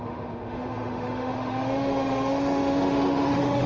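A large bus's engine running as it approaches, growing steadily louder and rising slightly in pitch until it passes close by near the end.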